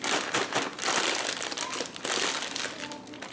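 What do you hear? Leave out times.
A thin plastic bag being crumpled and folded in the hands.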